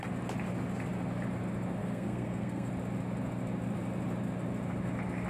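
Steady low hum with an even pitch in a large ice arena, starting abruptly at the outset and holding level throughout, without speech or applause.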